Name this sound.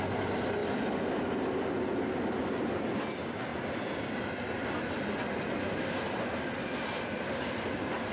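freight train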